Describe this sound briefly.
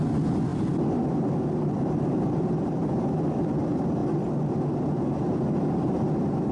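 Steady, loud cabin noise of a Boeing 767-300ER airliner in flight: an even, low rush of engine and airflow noise.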